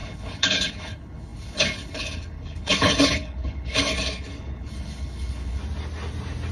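A metal utensil clanking against a metal cooking pan: four bouts of clatter with a short ring, about a second apart, then it stops.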